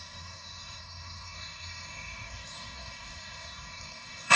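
Insects buzzing steadily, then about four and a half seconds in a single shot from a 10mm Springfield XD-M Elite 3.8-inch pistol firing a full-power 170-grain hollow-point load, its report echoing away over about a second and a half.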